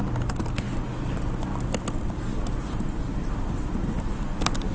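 Computer keyboard being typed on: scattered sharp key clicks, a few at a time, over a steady low rumble of room noise.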